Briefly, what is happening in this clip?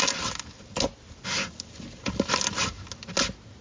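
Thick peach cloud cream slime being kneaded, folded and stretched by hand on a plastic tray.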